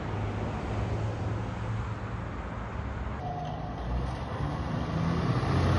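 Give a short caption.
Fire engine driving past close by.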